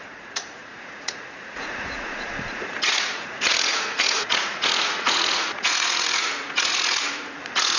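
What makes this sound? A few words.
power tool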